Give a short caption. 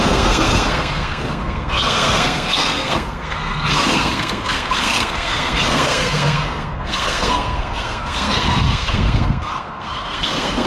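Arrma Big Rock 3S RC monster truck driven hard over loose dirt: its brushless motor whines up and down with the throttle while the tyres scrabble and slide in the dirt.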